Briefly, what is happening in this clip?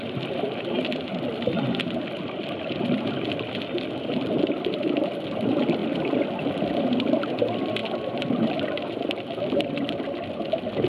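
Underwater ambient noise at a coral reef: a steady, dense crackle of small clicks.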